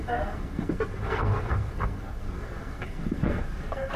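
Indistinct voices in a classroom, with two short thumps, one about one and a half seconds in and one near three and a half seconds.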